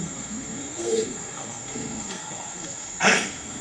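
A lull between a preacher's phrases: faint voices murmur in a church hall under a steady high-pitched tone, and a short, louder voice sound comes about three seconds in.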